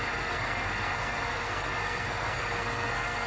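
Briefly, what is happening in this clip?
Electric heat gun running steadily, its fan and motor blowing a constant hiss with a hum, as it heats a turbocharger compressor wheel to free it from the shaft.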